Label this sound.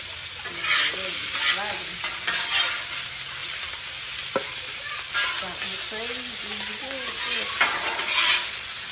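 frying food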